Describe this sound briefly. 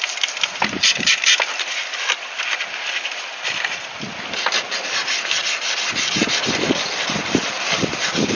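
Wet sandpaper rubbed by hand over a plastic taillight lens in quick repeated strokes: a soft rasping scrape. The lens is being sanded to take off its yellowed, oxidised surface.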